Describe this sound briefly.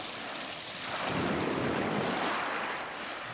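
Small waves breaking and washing up a pebble beach.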